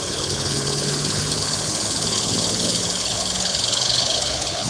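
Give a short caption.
Garden-scale model steam tram locomotive running past with its train of coaches and wagons.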